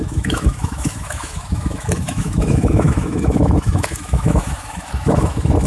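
Irregular splashing and thumps of water as a hooked yellowfin tuna is hauled up at the side of a boat.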